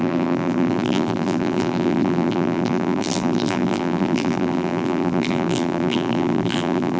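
Metal spoon scraping cooked crab meat from the shell into a stainless steel bowl: scattered small sharp clicks and taps of metal on shell and bowl, with soft squishing of the meat. A steady low hum runs underneath.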